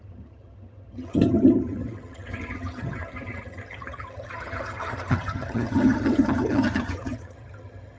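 Flush of a 1970–72 Crane Neuday forward-trap toilet: a sudden rush of water about a second in, then swirling and draining for about six seconds, a short flush, before it falls to a faint steady hiss.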